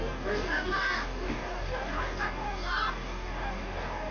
Bergstation Großer Arber, Bayerisch Eisenstein, Deutschland - Ausgang Bergstation Große Arber
Winterstimmung am Großen Arber.